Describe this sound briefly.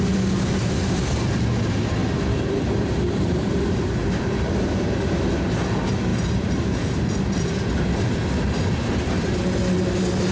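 Freight hopper cars of a ballast train rolling past close by: steel wheels running on the rails in a steady, loud rumble that keeps up without a break.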